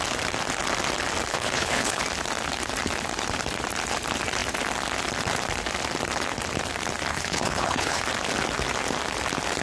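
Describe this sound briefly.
Steady rain falling.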